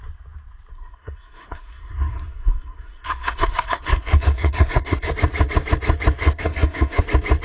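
An upgraded Specna Arms airsoft electric rifle firing one long full-auto burst of about five seconds, with rapid even shots over the gearbox's steady whine. It starts about two and a half seconds in, after some handling rustle and clicks.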